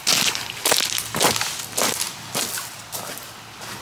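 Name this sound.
footsteps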